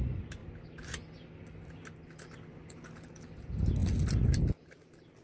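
Small metallic clicks and scrapes as a brass key is worked in and drawn out of a Yale Platinum euro cylinder's keyway. There is a dull handling bump at the start and a longer low rumble of handling near four seconds in.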